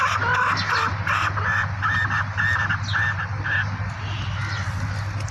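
A chukar partridge calling a rapid series of about ten harsh, repeated chuk notes that fade and stop about three and a half seconds in, over a steady low hum.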